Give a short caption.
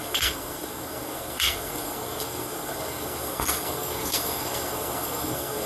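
Pressure flaking a thin dark stone blade with a pointed hand tool.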